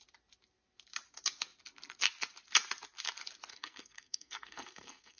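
Clear plastic shrink wrap being picked at and peeled off a boxed card deck: irregular crinkling and crackling that starts about half a second in.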